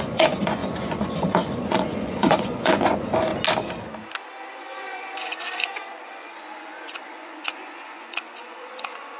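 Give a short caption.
Irregular sharp clicks and taps of small wooden twigs being cut with a craft knife and handled on a wooden workbench.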